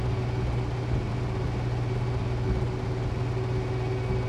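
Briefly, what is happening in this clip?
A steady low drone with a few long held tones above it, a dark ambient soundtrack.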